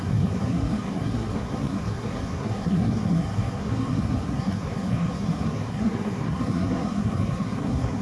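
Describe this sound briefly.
NJ Transit ALP-46A electric locomotive standing with its equipment running: a steady rush of blower air with a steady whine over it.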